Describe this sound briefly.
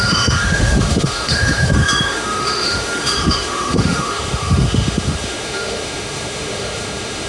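Wind chimes ringing, several overlapping held tones sounding together.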